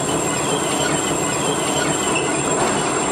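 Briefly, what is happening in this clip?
Toilet roll / kitchen towel rewinder line running: steady mechanical noise of the paper converting machinery, with a faint high whine running through it.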